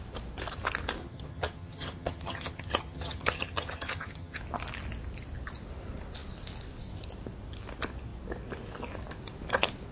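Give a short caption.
A person biting into a fudgy chocolate brownie and chewing it, with many small irregular mouth clicks.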